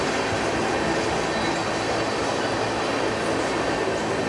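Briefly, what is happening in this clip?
Freight cars of a CSX train rolling steadily past, steel wheels running over the rails.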